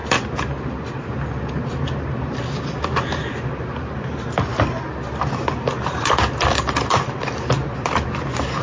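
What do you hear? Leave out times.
Unpacking a toy remote-control car: cardboard and plastic packaging rustling and crinkling, with scattered sharp clicks and knocks of hard plastic toy cars and remotes being handled and set down.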